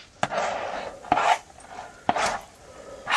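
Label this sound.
dog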